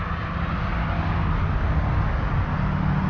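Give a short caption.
A motor vehicle passing.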